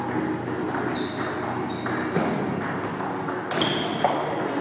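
Table tennis ball rally: a string of sharp, irregularly spaced pocks as the celluloid ball is struck by rubber paddles and bounces on the table, several with a short ringing ping.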